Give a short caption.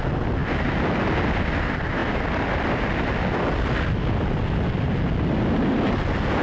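Steady, loud rush of freefall wind blasting over the camera's microphone during a high-altitude skydive.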